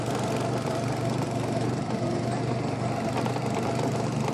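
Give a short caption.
Go-kart's small petrol engine running at a steady speed, heard from the seat of the moving kart: an even drone with no revving up or down.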